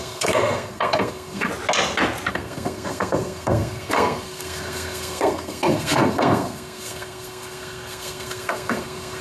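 Long screwdriver working at a car door hinge spring, with metal tapping, clanking and scraping on metal in an irregular run of knocks. The knocks stop about six and a half seconds in.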